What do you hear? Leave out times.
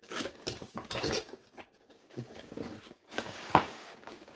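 A train-set box being opened and its packaging handled: scattered knocks, clicks and scrapes.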